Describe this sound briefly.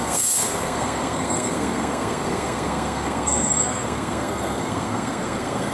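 Diesel engines of fire trucks running as the apparatus roll slowly past one after another.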